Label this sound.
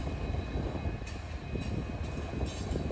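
freight train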